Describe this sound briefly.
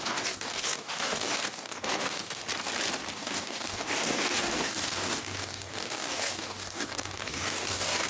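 Gloved hands scooping, spreading and pressing loose potting soil in a pot: an irregular, continuous rustling and crunching of soil, with short pauses. The soil is fresh potting mix being added to cover a repotted plant's roots.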